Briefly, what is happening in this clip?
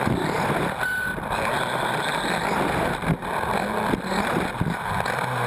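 Onboard sound of a Team Associated RC8.2e 1/8-scale brushless electric buggy racing on a dirt track: motor and drivetrain whine rising and falling with the throttle over tyre and chassis noise. Knocks come from bumps and jump landings.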